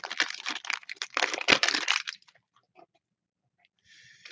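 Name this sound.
card pack wrapper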